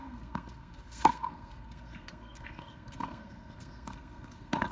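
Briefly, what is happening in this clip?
Tennis balls being struck with rackets and bouncing on a hard court during a rally.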